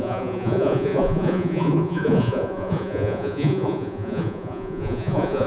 berlin, ohlauer straße: - the city, the country & me: barman, guests
barman and guests talking over over passers-by who want to use the toilet of the pub
the city, the country & me: may 1, 2012
Berlin, Germany, 1 May 2012